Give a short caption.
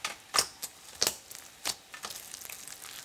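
Thick slime mixed with beads and sprinkles being stretched, folded and pulled apart by hand: sticky crackling and popping as it stretches and tears.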